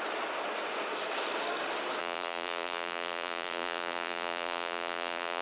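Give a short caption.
Tractor-driven circular saw on a flat belt cutting firewood logs.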